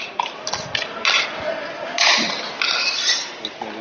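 Inline hockey play: a string of sharp clacks from sticks striking the floor, each other and the puck, with the loudest hit about two seconds in followed by about a second of scraping noise.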